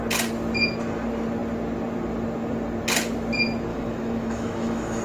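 Camera shutter clicking twice, about three seconds apart, each shot followed about half a second later by a short high beep from the studio strobe, the signal that it has recharged after firing. A steady low hum runs underneath.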